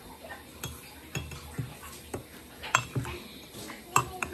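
Spoon clinking against a glass mug while stirring chia seeds into a thick fruit smoothie: a series of short, irregular clinks.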